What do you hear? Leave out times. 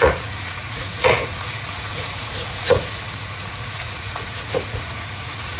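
A kitchen knife slicing an onion into rings on a plastic cutting board, about seven irregular knocks as the blade hits the board, over the steady sizzle of pork liver slices frying in a pan.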